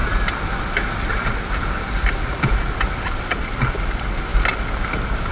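Dragon boat paddles working the water: irregular sharp clicks and splashes from the crew's strokes, over a steady low rumble of water and wind on the microphone.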